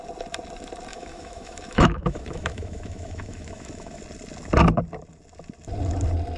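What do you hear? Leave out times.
Muffled underwater recording of a steady mechanical engine drone.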